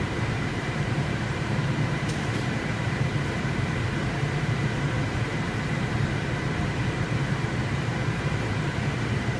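Steady low mechanical hum with hiss over it and a faint thin high whine, the even background noise of running equipment.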